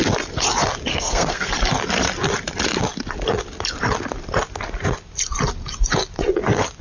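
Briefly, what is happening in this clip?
Refrozen shaved ice being bitten and chewed close to the microphone: a dense, irregular run of sharp crunches and crackles.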